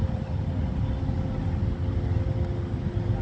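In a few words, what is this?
vehicle engine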